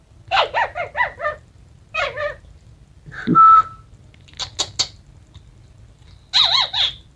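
Pet cockatiel whistling and chattering in a string of short, warbling phrases, with a few sharp clicks about four and a half seconds in.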